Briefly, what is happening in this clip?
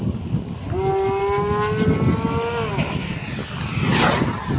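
Electric RC pylon racer flying past.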